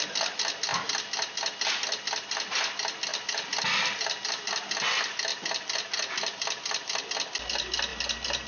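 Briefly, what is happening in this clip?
Small motorised mechanism of an HO-scale model sawmill running.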